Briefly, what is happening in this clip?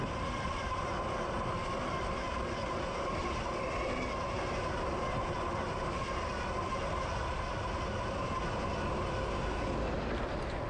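Riding noise from a Super73 ZX electric bike in traffic. A heavy, steady wind rumble sits on the microphone.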